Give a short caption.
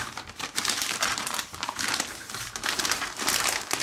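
Clear plastic bag of model-kit parts crinkling and rustling in the hands as it is worked open.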